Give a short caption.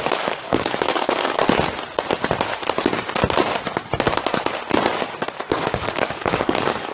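Fireworks display by Pirotecnia Ricardo Caballer (RICASA): a dense, unbroken barrage of rapid pops and cracks as many low-level shells and comets go off in quick succession.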